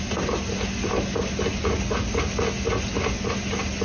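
Pressure cooker's weighted steam valve hissing in rapid, even puffs, several a second: the cooker is up to pressure. A steady low hum runs underneath.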